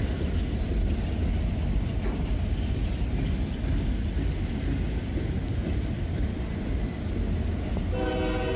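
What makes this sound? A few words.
train horn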